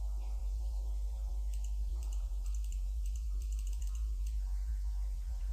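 Steady low electrical hum on the recording, with a run of faint, rapid clicks at a computer about two to four and a half seconds in as parameters are adjusted.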